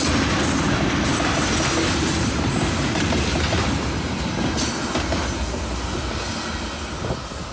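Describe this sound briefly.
Loaded freight train of tank cars rolling past, steel wheels clacking over the rail joints.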